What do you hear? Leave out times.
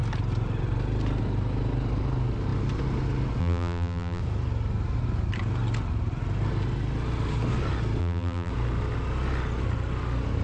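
Honda Trail 125's single-cylinder four-stroke engine running steadily with a low, even note while the bike is ridden along a trail, with scattered sharp clicks and knocks over it.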